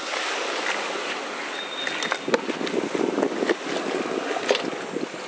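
Hands squishing thick, wet masala paste over raw crabs in a steel bowl: a wet squelching that turns into a dense crackle about halfway through, over a steady hiss.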